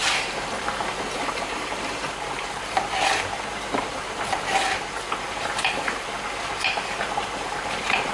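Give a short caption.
Kitchen knife cutting vegetables on a bamboo cutting board.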